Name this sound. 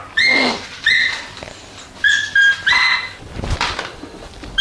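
dog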